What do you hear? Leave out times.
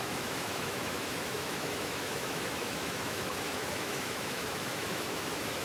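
Steady rushing of a small forest stream flowing over rocks.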